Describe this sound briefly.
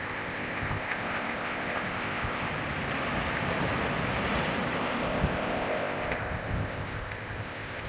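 Rough sea surf breaking and churning among rocks and onto a dark pebble beach, swelling and easing in waves, with wind buffeting the microphone.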